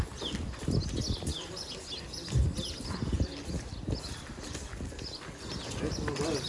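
Footsteps of several people walking on a gravel street, an irregular run of soft thuds, with faint voices in the background.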